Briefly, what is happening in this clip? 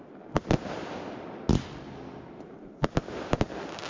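Consumer fireworks going off.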